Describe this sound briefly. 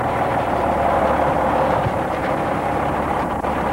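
DAF 2800 truck's diesel engine running steadily at low speed as it hauls a heavy low-loader trailer past.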